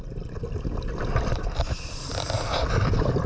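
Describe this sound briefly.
A scuba diver breathing underwater through a regulator.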